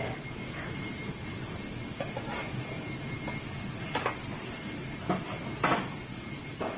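Burger patties sizzling on a flat-top griddle as a steady hiss over a low kitchen rumble, with several sharp clanks of metal utensils against the steel trays, the loudest about five and a half seconds in.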